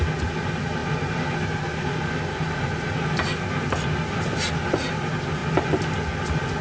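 Kitchen knife mincing garlic on a plastic cutting board: scattered taps and scrapes of the blade, over a steady hum.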